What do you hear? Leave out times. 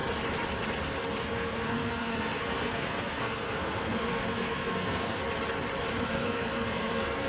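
Three-roll soap refining mill running: a continuous, even mechanical drone with a steady low hum from its motor and roller drive.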